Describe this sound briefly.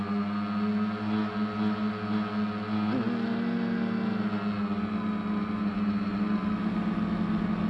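A prototype drone's electric motors and propellers, heard close up from the aircraft itself, with a loud steady hum.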